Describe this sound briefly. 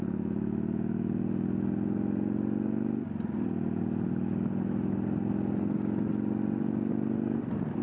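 Harley-Davidson V-twin motorcycle engine running under way, heard from on the bike.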